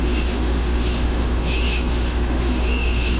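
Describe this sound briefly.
Coarse colored sugar scraping and crunching in a bowl as a ball of cookie dough is pressed and rolled in it: faint, gritty strokes, a few in a row, over a steady low hum.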